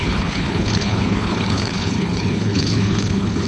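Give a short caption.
Steady mechanical motor hum with propeller-like tones.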